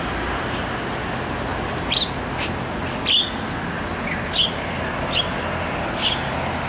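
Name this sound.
jet airliner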